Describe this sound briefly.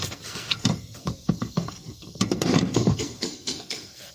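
Irregular metallic clinks and knocks from an Isuzu D-Max's clutch pedal assembly being handled and refitted into its mounting in the footwell.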